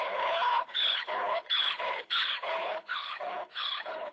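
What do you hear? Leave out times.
Donkey braying.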